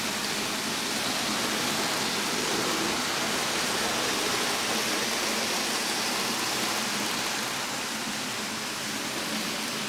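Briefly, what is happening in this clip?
Minitrix N-gauge model trains running on the layout: a steady whirring rattle of their small electric motors and metal wheels on the track, even and unbroken throughout.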